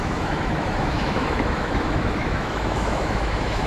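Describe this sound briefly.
Queensland Rail electric multiple-unit train running past below, with a steady rumble and its traction motors whining in a rising pitch as it gathers speed.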